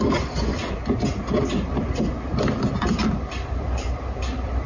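Plastic handling sounds from a Keurig Mini brewer: a sharp click at the start, then a run of small plastic clicks and scrapes over about three seconds as the used K-Cup pod is worked out of its holder, thinning to faint ticks.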